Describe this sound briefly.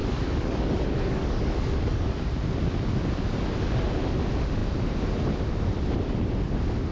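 Wind blowing steadily across the microphone over the rush of open-sea waves, heaviest in the low end.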